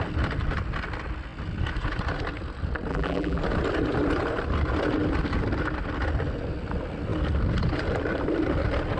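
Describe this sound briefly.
Decathlon Rockrider mountain bike rolling over rough singletrack: tyres crunching on gravel and rock, the bike rattling, with wind noise on the microphone.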